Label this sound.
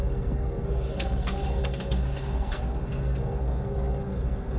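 boat engine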